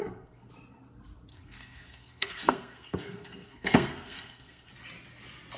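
A brief kitten meow right at the start, then rustling and a few sharp knocks as a phone is set down among plastic plants on a shelf, the loudest knock about four seconds in.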